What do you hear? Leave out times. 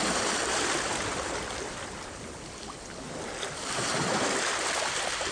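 Gentle waves lapping and washing against a rocky shore.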